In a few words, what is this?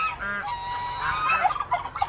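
poultry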